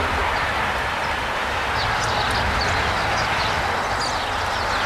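Outdoor ambience: a steady background hiss with a low rumble, and from about one and a half seconds in, small birds chirping in many short, quick notes.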